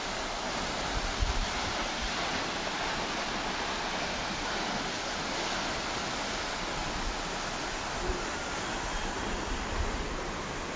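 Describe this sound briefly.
A 90-foot waterfall falling over a limestone ledge into its plunge pool: a steady rushing hiss of falling water.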